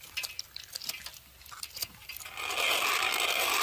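A few faint snips of scissors cutting mantis shrimp shell. Then, about two and a half seconds in, a wooden hand-cranked pepper mill starts grinding pepper steadily.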